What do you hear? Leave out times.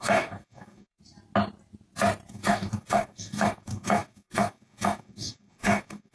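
Kitchen knife chopping carrot on a wooden cutting board, a sharp knock at each stroke: a few loud, spaced strokes.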